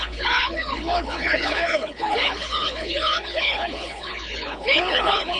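Several people talking at once, their voices overlapping into an indistinct chatter.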